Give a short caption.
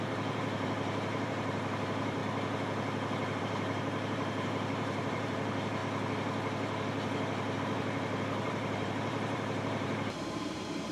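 Caterpillar D6N dozer's diesel engine idling steadily, with a couple of short knocks.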